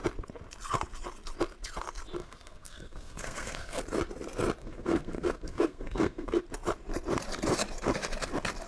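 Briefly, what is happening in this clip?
Soft white shaved ice being crunched and chewed, a dense crackle of many small crunches that goes on without a break.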